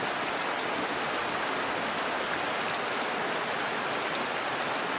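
Steady hiss of running water with no rhythm or pauses, from water flowing into and through the reservoir arm.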